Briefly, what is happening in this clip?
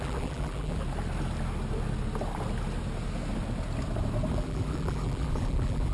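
Camera-handling noise.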